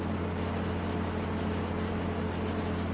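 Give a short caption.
Wood chipper's engine running steadily.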